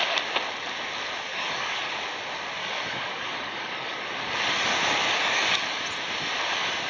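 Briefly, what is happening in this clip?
Airflow rushing over the microphone of a paraglider in flight, swelling and easing in gusts. Faint, short, evenly spaced beeps from a variometer sound through it.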